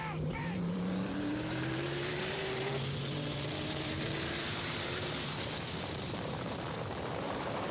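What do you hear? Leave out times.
High-powered sports car engines on a highway run: a steady engine drone climbs in pitch as the cars accelerate hard, with long loud stretches of engine, wind and tyre rush.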